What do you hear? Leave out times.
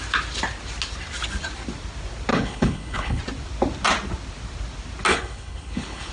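Scattered light clicks and knocks of a spatula, ink cup and screen frame being handled on a wooden workbench, with a few louder knocks among them.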